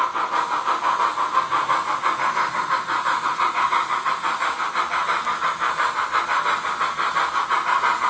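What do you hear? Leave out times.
Sound decoder of an H0 model Prussian G 8.2 steam locomotive: steady rhythmic chuffing as it runs.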